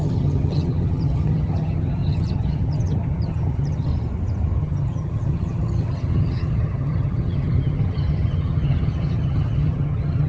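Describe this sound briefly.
Outdoor park ambience: a steady low rumble with faint, scattered bird chirps over it.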